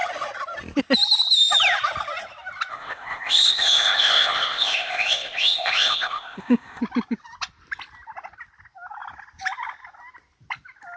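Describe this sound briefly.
Common cranes calling in flight.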